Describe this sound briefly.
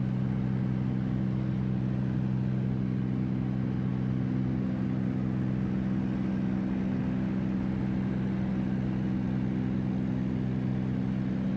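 Light aircraft's engine and propeller droning steadily, heard from inside the cabin.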